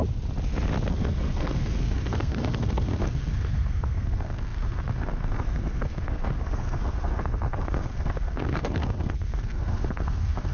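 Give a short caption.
Heavy wind buffeting the microphone of a camera flying under an open parachute canopy, a steady loud rush with irregular fluttering gusts.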